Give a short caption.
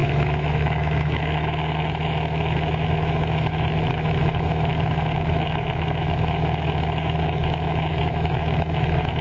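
Piper PA-18 Super Cub floatplane's piston engine and propeller at takeoff power, a steady drone as the plane runs off the water and climbs. Wind rushes over the microphone mounted outside on the float.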